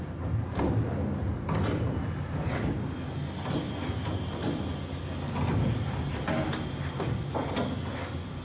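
Irregular scrapes and knocks of a PVC sanitary pipe fitting being handled and twisted by hand, roughly once a second, over a steady low hum.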